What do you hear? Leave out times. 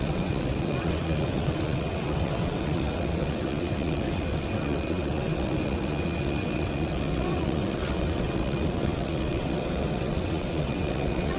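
Steady hum and rush of a parked airliner's ventilation and power systems at the cabin door.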